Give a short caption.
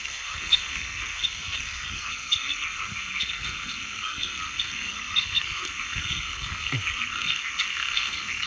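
A chorus of many frogs calling at once, a dense steady mass of overlapping calls, with low rustles and a few knocks close by.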